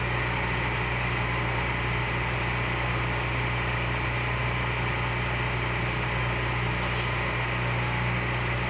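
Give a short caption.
Steady, unchanging low mechanical hum.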